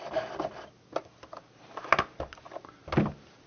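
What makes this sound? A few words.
electric motor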